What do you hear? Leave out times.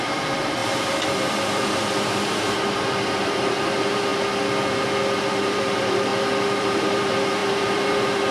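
MPM stencil printer running.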